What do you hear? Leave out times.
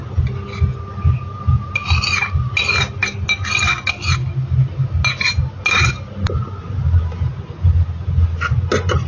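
Small metal spoon scraping and clinking against a miniature steel pan and plate as food is spooned out.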